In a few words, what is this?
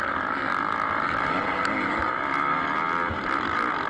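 motorcycle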